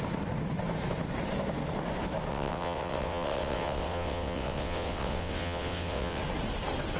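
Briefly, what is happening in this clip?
Class 66 diesel locomotive, a two-stroke V12, accelerating as it approaches and passes hauling a container freight train, and sounding its two-tone horn.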